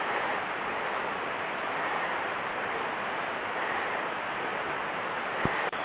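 Steady rushing of a mountain stream's water over rocks, with one soft knock near the end.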